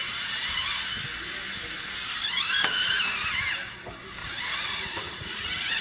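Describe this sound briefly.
A VEX robot's small electric motors whining as it drives and runs its chain lift, with the drive gears and chain clicking and clattering throughout.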